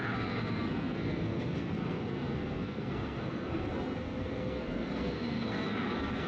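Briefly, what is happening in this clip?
Container freight train running past at speed.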